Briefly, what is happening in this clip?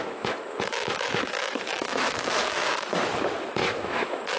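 A 500 gram consumer fireworks cake, the Shogun 'Over Reaction' 30-shot, firing its shots in quick succession. Launch thumps and shell bursts are mixed with dense crackling.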